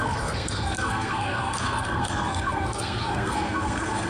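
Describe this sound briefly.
Close-up chewing with a few sharp clicks from a plastic fork and plate, over a faint wavering siren-like wail in the background.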